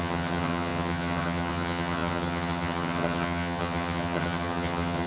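Steady background noise: a low hum with hiss, the room and microphone tone of a desk recording, with two faint clicks about three and four seconds in.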